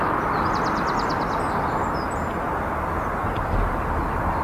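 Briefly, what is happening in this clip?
Birds chirping over a steady rushing background hiss.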